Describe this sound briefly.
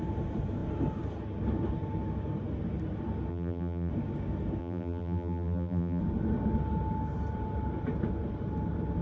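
Electric S-Bahn commuter train running at speed, heard from inside the carriage: a steady rumble of wheels on track under a constant high-pitched whine.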